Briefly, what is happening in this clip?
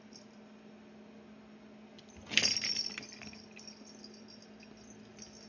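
Toy balls clattering inside a cardboard scratcher box as a cat paws at them through its holes.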